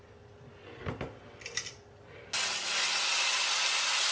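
A few clicks and knocks of a utensil against a glass pickle jar, then, about two and a half seconds in, a sudden loud sizzle that holds steady: smoking-hot oil poured from a pan over a bowl of Sichuan boiled meat (shui zhu rou) topped with chili and sesame.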